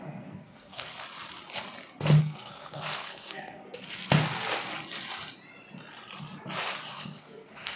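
Plastic courier mailer bag crinkling and rustling as it is handled, with two sharp knocks about one and a half and three and a half seconds in.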